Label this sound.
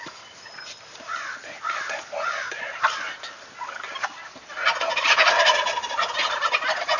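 wild turkey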